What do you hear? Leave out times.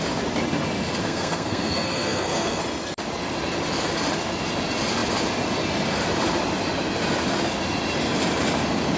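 Freight train of covered hopper cars rolling past at close range: a steady rumble and clatter of steel wheels over the rails, with faint wheel squeals now and then.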